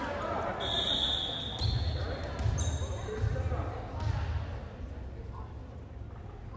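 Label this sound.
volleyball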